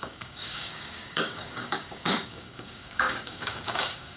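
A bone folder scoring a line in paper on a plastic scoring board: a short scrape, then two sharp taps about a second apart, the second the loudest, and soft paper scuffs near the end as the paper is lifted off the board.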